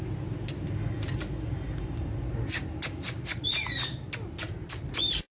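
Indian ringneck parrots calling: a quick run of sharp squawks, some with sweeping pitch, starting about halfway in. The audio cuts off abruptly just before the end.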